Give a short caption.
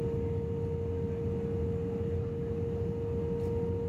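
Jet airliner cabin noise heard from a window seat over the wing during the descent to landing.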